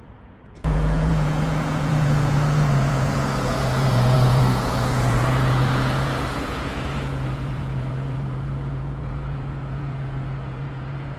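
A motor vehicle's engine running. The steady low hum starts suddenly about half a second in, is loudest around four and a half seconds in, then slowly fades.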